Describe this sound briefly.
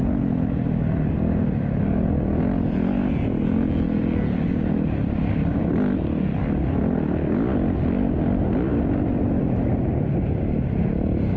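A motocross bike's engine under hard throttle, close up from the rider's helmet camera, its pitch rising and falling as the rider opens and closes the throttle around the track.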